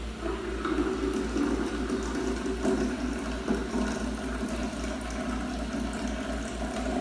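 Passion fruit juice poured in a steady stream from a blender jar into a glass jug, splashing as the jug fills, over a low hum.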